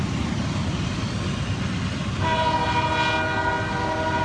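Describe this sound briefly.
CN freight train's cars rolling past with a steady low rumble. A multi-chime air horn sounds two long blasts over it.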